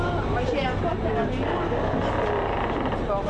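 Several passengers talking at once, over the steady low hum of the berthed ferry's engines idling.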